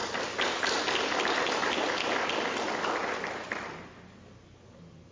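Audience applauding for about four seconds, then dying away quickly.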